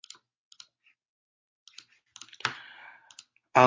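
Several short, sharp clicks of a computer mouse, spread over the first two seconds, then a brief hiss. A recorded voice begins at the very end.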